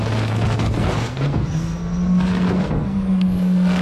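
Rear-loader garbage truck's diesel engine climbs from idle to a higher steady speed about a second in, the speed-up that drives the packer's hydraulics. Paper yard-waste bags rustle and knock as they go into the hopper.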